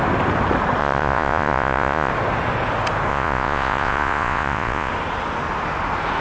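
Steady outdoor background noise: an even rushing haze over a low rumble, with no distinct calls or events.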